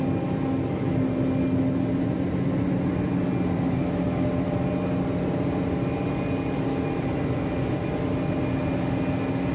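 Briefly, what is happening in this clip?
John Deere self-propelled forage harvester running steadily while chopping maize, a loud unbroken drone with a strong low hum.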